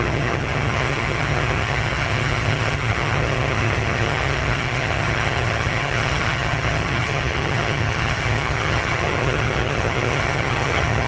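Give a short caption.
Loud, steady rush of freefall wind over a skydiver's helmet-mounted camera microphone.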